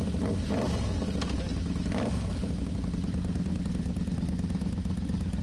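A large motorcycle engine running steadily at idle, loud, with a few short clatters in the first half.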